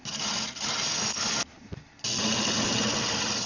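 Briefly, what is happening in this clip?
Turning tools cutting catalpa wood spinning on a wood lathe.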